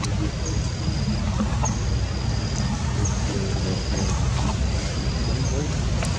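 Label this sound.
animal call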